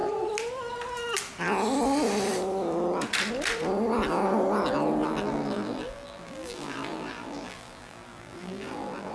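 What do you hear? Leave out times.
Several cats yowling and growling at once while crowding round shared food, their drawn-out, wavering calls overlapping.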